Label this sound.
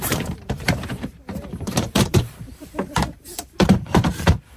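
objects handled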